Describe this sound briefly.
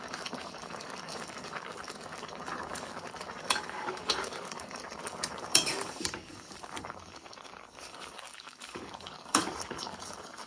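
Stew simmering and bubbling in a metal wok on a gas burner.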